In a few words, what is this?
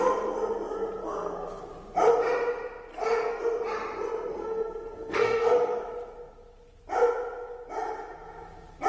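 dog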